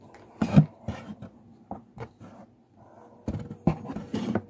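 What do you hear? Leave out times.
Stiff card panels of a 3D paper mask rustling, scraping and crackling as they are handled and pressed into shape.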